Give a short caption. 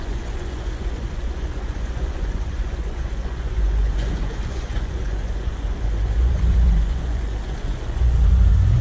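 A shallow rocky creek rushing right at the microphone, with pickup truck engines running as the trucks crawl through the water.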